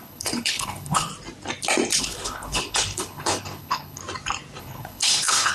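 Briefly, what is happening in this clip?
Close-miked chewing and lip-smacking of handfuls of rice and chicken curry.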